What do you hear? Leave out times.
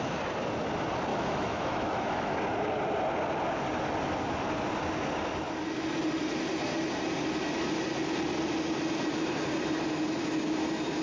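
Jet airliner engines.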